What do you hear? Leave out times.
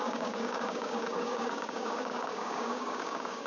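Extra-fine fountain pen nib of a Pilot Penmanship scratching across Rhodia dot-pad paper as a line of cursive is written, a continuous scratchy rasp with many small ticks from the strokes.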